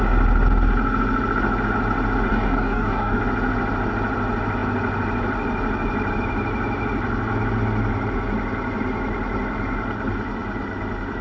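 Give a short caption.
Yamaha Royal Star motorcycle's V4 engine running steadily at road speed under a rush of noise, picked up by a camera mounted on the bike behind the windshield.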